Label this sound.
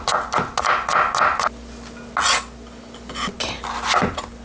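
knife chopping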